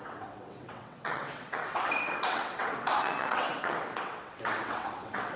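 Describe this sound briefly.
Table tennis rally: the celluloid ball clicking back and forth off the paddles and the Cornilleau 540 table, each hit trailing a short echo in a large hall.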